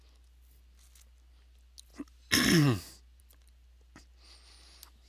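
A man clearing his throat once, about two seconds in: a short, rough sound falling in pitch. Between it there is only a steady low hum and a few faint clicks.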